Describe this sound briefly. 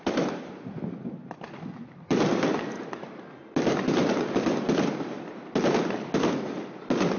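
Fireworks display: aerial shells bursting in loud bangs, each dying away in an echoing tail.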